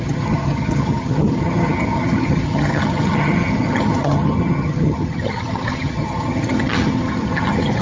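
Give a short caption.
Paddling a plastic canoe with a double-bladed paddle, the blades dipping and splashing, over the steady drone of a motor.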